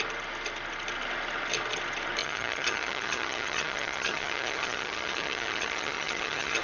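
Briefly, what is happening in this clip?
Metal lathe running steadily with a gear-drive hum while a carbide insert takes a facing cut on hardened steel of about 55–60 Rockwell, with scattered light ticks throughout.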